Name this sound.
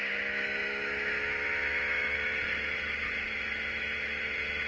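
race car engine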